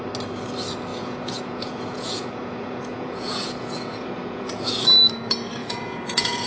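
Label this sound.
spoon and pot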